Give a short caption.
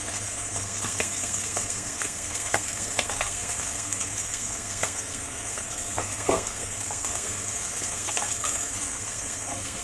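Marinated milkfish (bangus) frying in hot oil in a wok: a steady sizzling hiss with scattered small crackles and pops.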